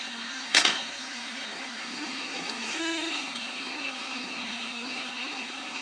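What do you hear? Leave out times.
MakerGear M2 3D printer printing its first layer.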